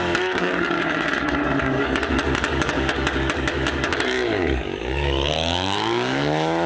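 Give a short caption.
Ford Mustang V8s, a Shelby GT500 among them, accelerating hard one after another: the engine note climbs and drops back at each gear change.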